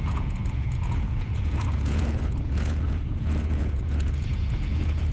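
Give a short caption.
Wind buffeting an action camera's microphone on a road bike at about 40–48 km/h, a steady low rumble, mixed with tyre noise on the paving and frequent sharp clicks and knocks from the bike jolting over the surface.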